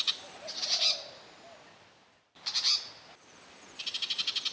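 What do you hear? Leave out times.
Burmese shrike calling: a run of varied chattering, gliding notes.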